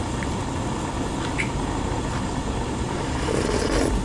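A large pot of ramen broth simmering steadily on a portable gas stove, with a few faint clicks. About three and a half seconds in comes a short slurp as broth is sipped from a wooden spoon.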